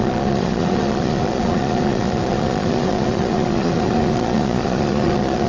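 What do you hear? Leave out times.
Engine of a vehicle carrying the camera, running steadily at constant speed: an unchanging drone with several fixed tones over rumbling road noise.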